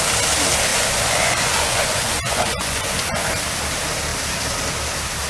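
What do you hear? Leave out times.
Steady rushing noise of water from fire hose and ladder streams spraying onto a burning house.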